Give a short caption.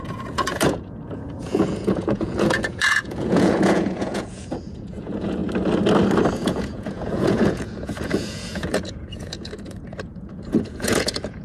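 Plastic clicks and clacks from a toy side-loading garbage truck's red loader arm being worked by hand, along with small plastic wheelie bins being handled.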